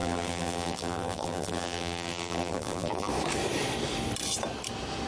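Metal fork and knife clinking and scraping against a ceramic bowl and a cast-iron Dutch oven while serving braised beef: a few scattered sharp clinks over a steady low background hum.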